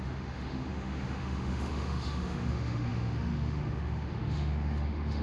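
Toyota 86 GT's 2.0-litre flat-four boxer engine idling steadily, growing slightly louder over the few seconds. A few faint bird chirps sound over it.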